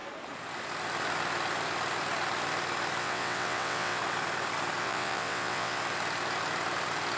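From about half a second in, water gushes steadily out of the outlet of a pumped layflat hose discharging floodwater, over the steady drone of the pump's engine.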